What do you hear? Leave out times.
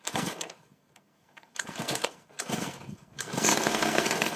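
Chinese pocket bike's small two-stroke engine: several short sputters as it is cranked.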